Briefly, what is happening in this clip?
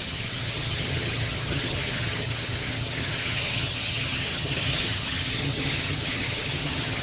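Gravity-feed compressed-air spray gun laying on a coat of clear.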